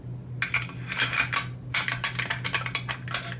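Small metal clicks and light scraping of a SIG SG 553 rifle's bolt and carrier being fitted and slid into the rear of the receiver. A short cluster of clicks comes about half a second in, then a longer run of quick clicks.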